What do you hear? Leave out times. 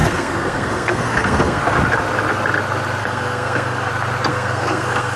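Open Land Rover safari vehicle driving slowly on a sandy dirt track: a steady low engine drone with tyre and body rattle noise, heard from the driver's seat.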